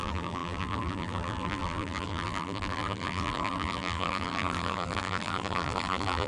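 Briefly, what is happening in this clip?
Water lapping and trickling against the hull of a small boat on calm water, steady and low.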